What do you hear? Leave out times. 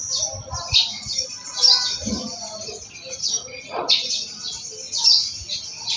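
Small birds chirping rapidly and continually, many short high calls.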